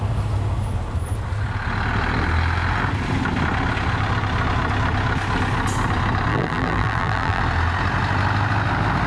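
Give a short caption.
Scania 164 V8 truck engine running at low speed as the truck drives slowly by and pulls into a hall, its low rumble rising and falling with the throttle.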